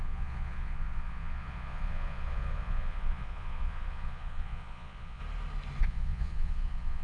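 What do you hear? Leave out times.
Yamaha FZ6 inline-four motorcycle running at highway speed, its engine a steady low rumble under rushing wind noise.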